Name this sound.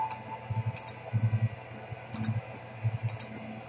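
computer mouse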